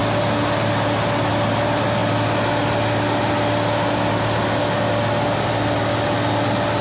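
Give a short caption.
Wood chipper's engine running steadily at speed: a loud, continuous drone with an even pitch.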